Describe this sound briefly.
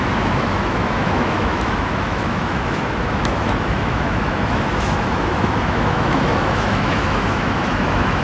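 Steady noise of city road traffic.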